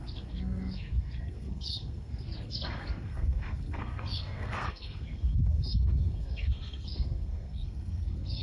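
Small birds chirping, many short high calls one after another, over a steady low rumble, with a few heavier low thumps about five to six seconds in.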